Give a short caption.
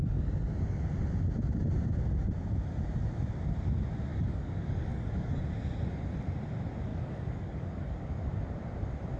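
Wind buffeting the microphone in low gusts over the steady wash of breaking ocean surf.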